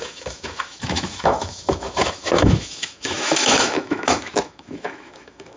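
Handling noise from plastic magnetic tiles and a cardboard box: irregular clicks and knocks on a wooden table, a louder knock about two and a half seconds in, and a rustle about a second later as the box is folded shut.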